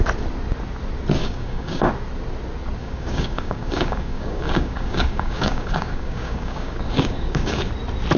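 A French chef knife chopping an onion on a cutting board: a series of short, irregular knocks of the blade against the board, the sharpest about one and a half seconds in.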